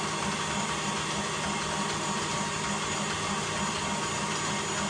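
Electric stand mixer running at a steady speed, whipping meringue: a continuous whir with a faint, even pulse.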